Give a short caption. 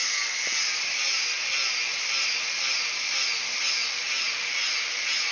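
Electric angle grinder with an abrasive disc running continuously against a wooden spoon, shaping and smoothing the wood.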